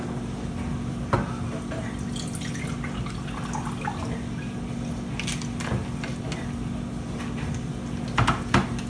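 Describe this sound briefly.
Packing water draining from a plastic tofu tray, dribbling and dripping into a glass measuring cup, among scattered taps and clicks of the knife and plastic tray.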